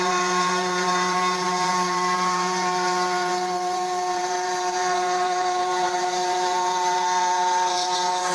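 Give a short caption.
A CNC router's 500 W spindle with a 3 mm end mill runs steadily as it mills into a coconut half shell's fibrous husk.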